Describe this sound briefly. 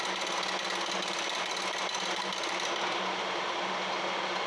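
Cincinnati horizontal milling machine taking a face-mill cut across the back of a straight edge casting: a rapid, steady rattle of the cutter teeth biting the metal over the machine's hum.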